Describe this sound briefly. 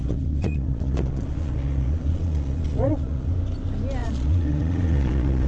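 Snowmobile engine running under way.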